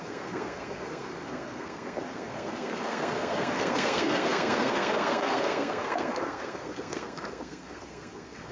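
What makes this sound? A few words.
sea waves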